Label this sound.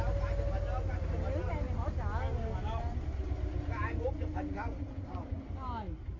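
boat engine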